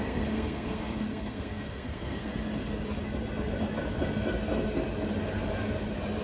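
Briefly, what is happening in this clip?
Freight cars of a Norfolk Southern mixed freight train rolling past.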